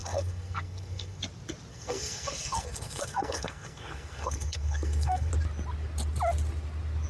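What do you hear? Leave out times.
Grey francolin foraging on dry soil: scattered short clicks of its bill pecking and scratching the ground, with a few brief soft chirps.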